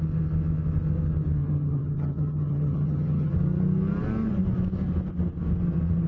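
Snowmobile engine running steadily as the sled rides along a groomed trail, heard from on board. The revs climb briefly about three and a half seconds in, then settle back.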